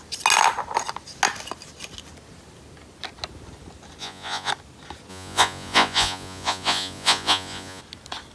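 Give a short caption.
Handling noise from reassembling a first-generation Apple Magic Keyboard: scattered light clicks and scrapes as its small parts are fitted back into the body.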